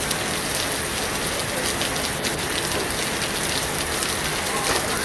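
Steady heavy rain falling, a constant hiss dotted with the ticks of individual drops.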